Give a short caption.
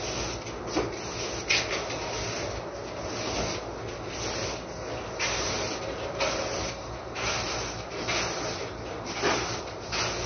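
Broom sweeping dust.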